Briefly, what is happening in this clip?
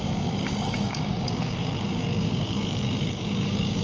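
Small ultrasonic cleaner running: a steady low buzzing hum with a hiss over it and a few faint ticks.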